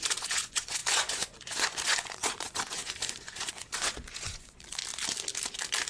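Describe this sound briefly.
Foil baseball-card packs being torn open by hand, with the wrappers crinkling in irregular bursts.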